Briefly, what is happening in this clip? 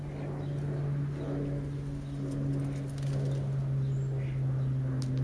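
A distant engine droning.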